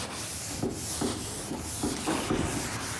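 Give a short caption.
Chalk blackboard being wiped with a handheld eraser in repeated sweeping strokes.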